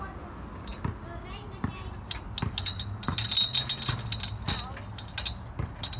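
Rusty steel chains of playground climbing equipment rattling and clinking against each other and a metal pole, a quick run of sharp metallic clinks starting about one and a half seconds in.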